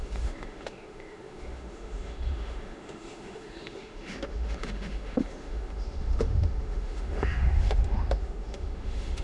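Honeybees buzzing over an opened nuc hive, with scattered sharp clicks of a metal hive tool against the frames and a few puffs of a bee smoker.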